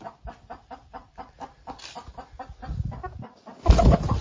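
Hen clucking in a quick, even run of short clucks, about five a second. About four seconds in there is a sudden loud flurry of wing-flapping right at the microphone.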